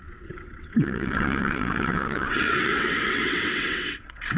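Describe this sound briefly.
Open-circuit scuba diver breathing at depth.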